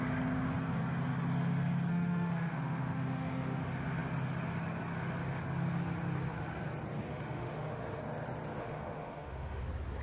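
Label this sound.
river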